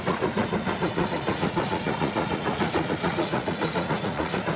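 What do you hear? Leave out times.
BR Standard Class 4 2-6-4 tank steam locomotive working hard past with a passenger train.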